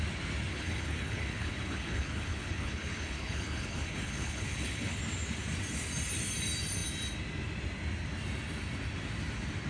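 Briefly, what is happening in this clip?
Mixed freight train cars rolling past: a steady rumble of steel wheels on rail.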